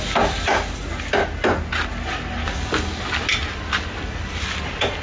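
A hammer striking a chisel: sharp taps about three a second at the start, then a few scattered single strikes.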